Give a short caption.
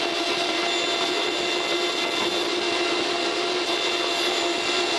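Battery charger running under load, its cooling fan blowing steadily with one constant hum over the rush of air.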